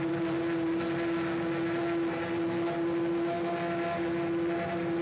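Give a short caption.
Boss GP single-seater racing car engine held at steady, raised revs during its warm-up, a loud, even, high-pitched drone that does not rise or fall.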